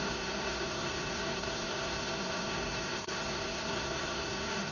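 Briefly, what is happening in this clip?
Loud, heavily digitally distorted drone: many steady held tones over a harsh hiss.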